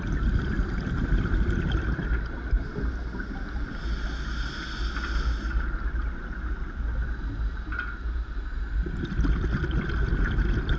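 Underwater sound of scuba diving picked up by a camera in its housing: a diver's regulator breathing and exhaled bubbles, with a hiss of breath lasting about a second and a half, roughly four and a half seconds in.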